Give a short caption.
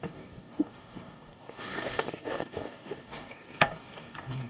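Close-miked eating of pork and rice soup: chewing with small wet clicks, broken up by a few louder slurps of broth.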